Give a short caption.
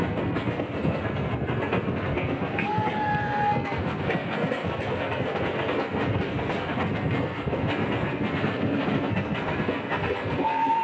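Fairy Queen steam train running, with steady rail clatter.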